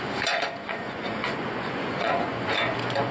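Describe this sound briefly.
About five sharp metallic clinks.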